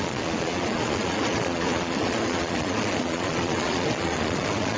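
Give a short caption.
River rapids rushing steadily over rocks.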